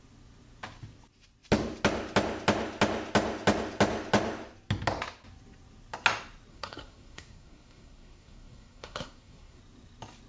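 A quick run of about ten sharp knocks, roughly three a second, from the wooden dowel ramming clay down into a half-inch PVC rocket-engine tube. A few lighter single knocks follow as the work is finished off.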